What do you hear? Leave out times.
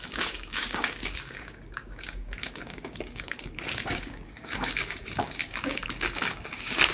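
Clear plastic bag around a laptop crinkling and rustling as hands pull and unwrap it: irregular crackles that come and go in handfuls.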